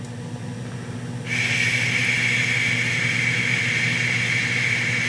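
A steady, breathy whistle held into the radio microphone, used to drive the tube linear amplifier for a power reading. It starts suddenly about a second in and holds level, over a low mains hum.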